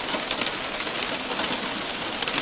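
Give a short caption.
A recording of steady rainfall: an even hiss with many small drop ticks, unchanging throughout.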